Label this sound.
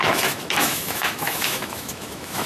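plastic wrap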